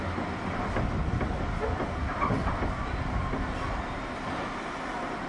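Running sound inside the motor car of a JR 201 series chopper-controlled electric train: a steady rumble with the wheels clicking over rail joints now and then.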